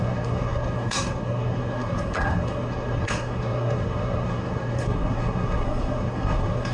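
A few sharp clinks of a glass canning jar and canning funnel being handled while peach halves are packed, three clear ones about a second apart and fainter ones later, over a steady hum.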